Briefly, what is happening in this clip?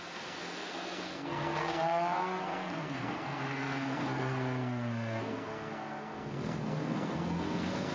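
Ferrari supercar engines accelerating hard in a concrete tunnel, a red F430 first, with the exhaust echoing off the walls.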